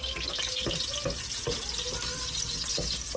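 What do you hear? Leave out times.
Food frying in oil in a large aluminium pot, a steady crackling sizzle, stirred with a wooden spoon that knocks against the pot several times.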